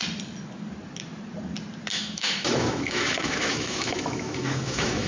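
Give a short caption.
Scattered light knocks and clicks of handling and footsteps in slide sandals.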